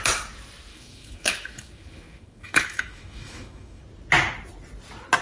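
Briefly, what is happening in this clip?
Two eggshells being tapped and broken open: a series of short, sharp cracks and clicks in small clusters, with quiet in between.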